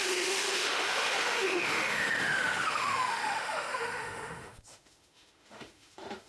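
Table saw finishing a cut through a sheet of MDF, then its blade coasting down after switch-off with a steadily falling whine. The whine cuts off about four and a half seconds in, leaving a few faint knocks.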